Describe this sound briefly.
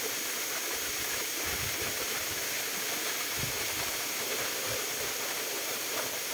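Steady rushing of a waterfall and the shallow stream below it, an even hiss of falling water with a few brief low rumbles on the microphone.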